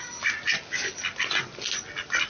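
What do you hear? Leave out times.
Domestic ducks quacking: many short calls in quick, irregular succession.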